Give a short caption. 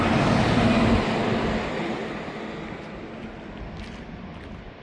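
Outdoor traffic noise in a vehicle yard.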